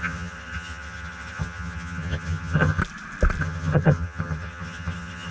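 Underwater sound picked up by a diver's camera on a scuba dive: a steady faint hum with scattered clicks and crackles, and a short cluster of louder knocks and low thumps about three to four seconds in.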